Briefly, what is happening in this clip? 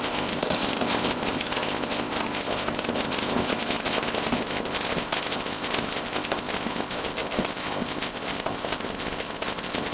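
Steady rain, an even hiss with scattered sharp ticks of individual drops.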